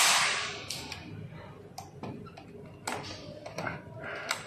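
A nail gun fires once as the sound opens, shooting a nail through a metal wall-panel clip: a sharp crack followed by a hiss that fades over about a second. After it come a few light clicks and taps of metal as the nailer is set against the clip.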